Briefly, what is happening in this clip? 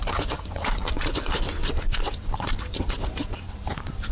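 Close-up eating of slippery, spicy, jelly-like strips: wet chewing and smacking, broken by about half a dozen louder, short sucking slurps as pieces are drawn into the mouth.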